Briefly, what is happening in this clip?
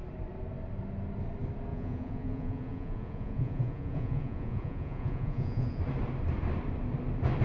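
A Sotetsu 8000 series electric train running: the whining tones of its Hitachi GTO-VVVF inverter and traction motors shift in pitch over a rumble of wheels on rail.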